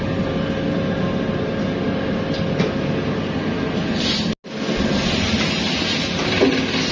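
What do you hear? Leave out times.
Steady machinery noise in a plastic pipe workshop: a continuous hiss over a low rumble, with a few short knocks and clatters.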